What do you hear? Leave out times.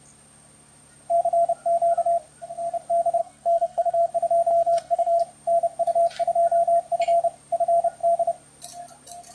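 Morse code tones at about 700 Hz from a ham radio transceiver: another station calling "CQ FD NU2F" in steady on-off keying.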